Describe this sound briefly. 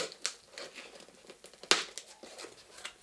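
Small cardboard shipping box being torn open by hand, packing tape and cardboard flaps ripping and crinkling in a series of sharp, irregular tears.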